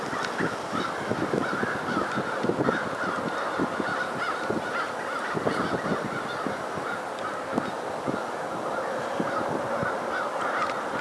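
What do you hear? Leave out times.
A large flock of birds calling at once, many overlapping honking calls in a steady chatter.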